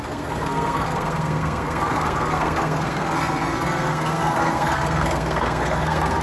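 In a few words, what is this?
road roller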